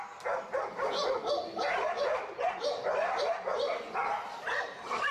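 A Rottweiler and a Doberman attacking another dog: a rapid, unbroken string of short barks and yelps, several a second.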